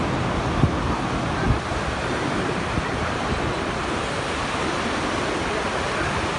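Ocean surf washing steadily onto a sandy beach, waves breaking in the shallows. Two brief low thumps stand out in the first two seconds.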